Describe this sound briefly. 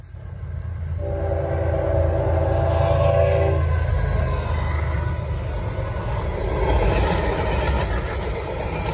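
CSX freight train at a grade crossing.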